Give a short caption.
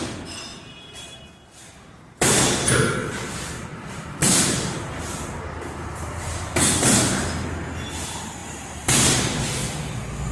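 Boxing-gloved punches landing on a hanging heavy bag.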